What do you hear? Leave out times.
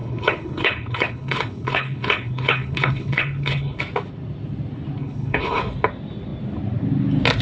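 Kitchen knife chopping garlic finely on a wooden cutting board.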